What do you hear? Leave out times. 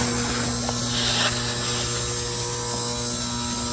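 Steady low electrical hum, several pitches held together, with a few faint brushing sounds and small clicks.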